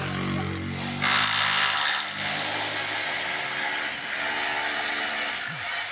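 A small engine or motor running steadily, with a loud burst of hiss about a second in.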